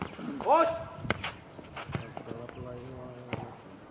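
Several sharp thuds of a ball being kicked and bouncing on a clay court, with a short shout from a player just under a second in.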